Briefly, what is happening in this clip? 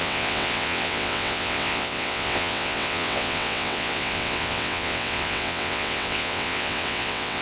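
Steady rain falling on leaves and a house roof, with runoff dripping from the eaves: an even hiss of water.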